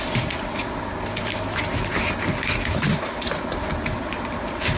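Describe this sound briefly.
Two Italian greyhounds' paws pattering and scrabbling on a rug and blanket as they play.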